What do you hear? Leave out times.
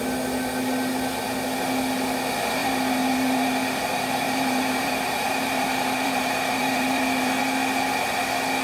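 Flow bench motor running steadily, pulling air through the 7.3 IDI diesel cylinder head's intake port at a held test depression of about 28 inches of water, with the valve at 0.100 in lift. It is a loud, even rush of air with a whine.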